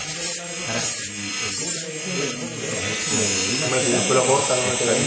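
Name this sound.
rotary tool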